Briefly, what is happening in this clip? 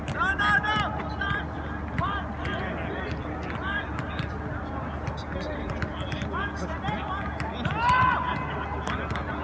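Football players calling and shouting to each other across an open pitch during a ball-juggling and heading drill, with scattered sharp taps of balls being kicked and headed, over a steady low hum.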